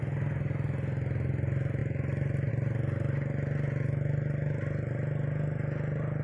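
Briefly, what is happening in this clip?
Steady low rumble of wind and road noise on a phone held by a moving cyclist, mixed with the engine of a motorcycle tricycle running close alongside in traffic.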